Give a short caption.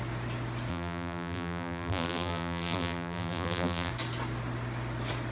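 A large knife slicing through packing tape and scraping across a cardboard box: a handful of short scraping rips, over a steady low hum.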